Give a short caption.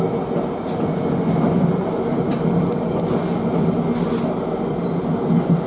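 Running noise inside a moving Melbourne W-class tram: a steady hum with the rumble of the wheels on the rails, and occasional clicks and rattles.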